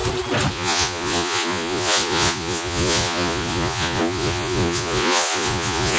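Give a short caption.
Tuna being flung one after another onto the deck of a pole-and-line fishing boat.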